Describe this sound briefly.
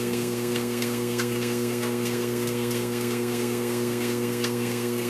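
Treadmill motor humming steadily under a light, frequent ticking of a small dog's claws on the moving belt.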